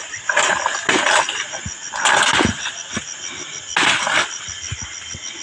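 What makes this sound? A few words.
machete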